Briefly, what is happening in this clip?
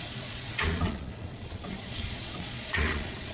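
Metal wire upper rack of a dishwasher being pawed and shoved by a cat, rattling and clunking on its rails.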